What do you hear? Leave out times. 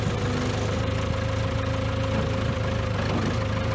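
1989 Case 580K backhoe's four-cylinder diesel engine idling steadily, with a few faint clicks over the engine note.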